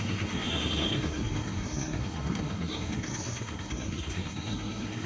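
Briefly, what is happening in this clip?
Traffic heard from inside a car in slow, stop-and-go city traffic: a steady low rumble of idling engines.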